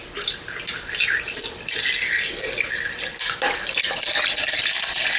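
Green mint milk poured in a stream over ice into a glass pitcher, splashing and bubbling and growing louder as it fills. A few sharp clicks and cracks come from the ice along the way.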